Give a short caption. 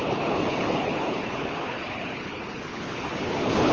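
Ocean surf washing in, a steady rush that swells, eases back and swells again.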